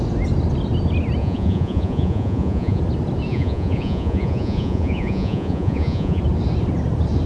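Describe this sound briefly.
Outdoor ambience: birds chirping and trilling.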